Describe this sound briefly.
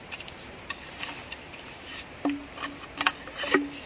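Green bamboo pieces knocking and clicking together as a short bamboo sleeve is worked onto a bamboo pole.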